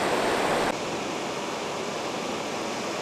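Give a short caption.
Steady wash of ocean surf breaking on a beach.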